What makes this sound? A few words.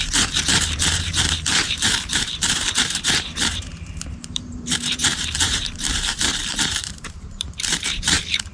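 scraping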